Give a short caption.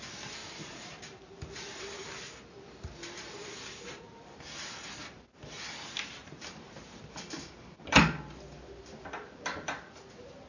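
Hands handling and smoothing the plastic protective film over a large diamond painting canvas.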